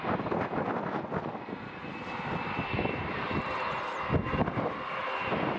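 Twin jet engines of a British Airways Airbus A319 running at taxi power, a steady rush with a thin high whine through most of it.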